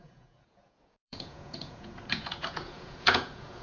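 Computer keyboard typing: a few irregular keystrokes over faint background hiss, starting after about a second of silence. The last keystroke, near the end, is the loudest.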